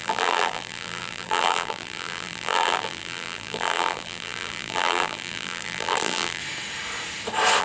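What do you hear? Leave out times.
A clear latex balloon being blown up by mouth.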